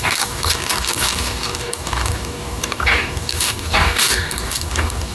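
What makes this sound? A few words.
plastic packaging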